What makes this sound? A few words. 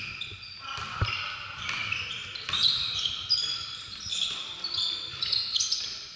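basketball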